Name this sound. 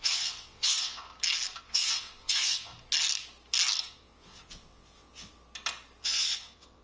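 ratchet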